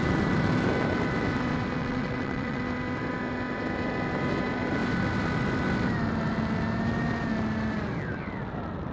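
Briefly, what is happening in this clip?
RC floater jet's motor and propeller running steadily in flight, heard from onboard.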